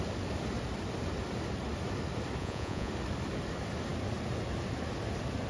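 Rushing water of a waterfall: a steady, unbroken rush.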